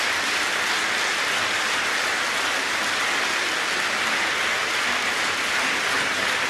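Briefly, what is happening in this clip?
Large concert-hall audience applauding: a dense, steady clatter of many hands clapping.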